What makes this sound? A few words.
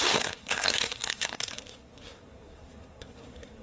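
foil wrapper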